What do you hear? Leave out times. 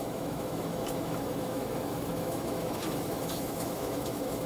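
Marinated meat and beef heart sizzling on a grate over a portable butane grill: a steady low hiss with a few scattered sharp pops and clicks, some from tongs on the grate.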